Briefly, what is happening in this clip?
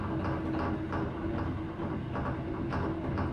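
Train running along the track: its wheels keep up a steady clicking over the rails above a constant low engine drone.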